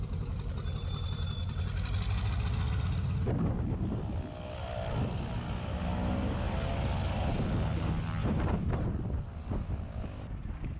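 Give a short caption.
Antonov An-2 biplane's nine-cylinder radial piston engine running steadily close by, with a few abrupt jumps in level.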